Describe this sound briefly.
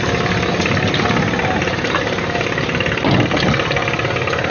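Passenger speedboat's engine idling steadily.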